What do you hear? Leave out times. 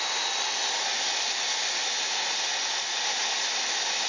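Revlon hand-held hair dryer running steadily, blowing hot air.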